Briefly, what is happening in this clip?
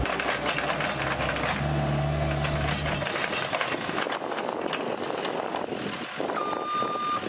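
CAT 262C skid steer's diesel engine running as the machine drives and turns, its engine note shifting up and down.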